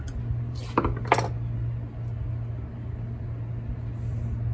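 Two short clicks about a second in as the plastic fuel cap of a cut-off saw is unscrewed to check the fuel, over a steady low hum.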